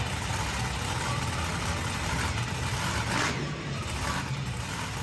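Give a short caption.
Monster truck engine running loud.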